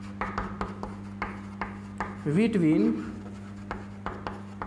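Chalk writing on a blackboard: a quick run of short taps and scrapes as letters are written.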